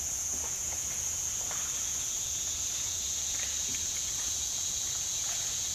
Zombie West, Wildwood, Missouri, USA - Zombie West
Mountain biking specters captured descending into a holler of the Zombie West Trail. Trail adjacent to the old Lawler Ford Road, considered to be one the the most haunted roads on Earth.
Recording device cradled in a root wad.